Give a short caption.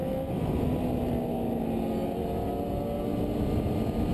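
Onboard sound of a classic motorcycle's engine under way. Its pitch rises and falls several times as the rider opens and closes the throttle and changes gear through the bends.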